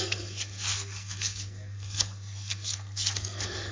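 A stack of 1987 Topps cardboard baseball cards being handled and thumbed through, the cards sliding and flicking against each other in a run of faint soft clicks, over a low steady hum.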